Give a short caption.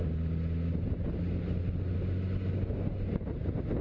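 Motorcycle engine running steadily at low revs while riding, heard from on the bike.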